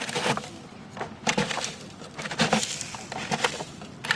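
Sand scraping and crunching inside a Tonka toy cement mixer's drum as it is turned to mix, in gritty bursts about once a second.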